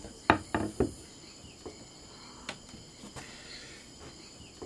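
Steady high-pitched trilling of a rainforest insect chorus, with a few short sharp sounds in the first second.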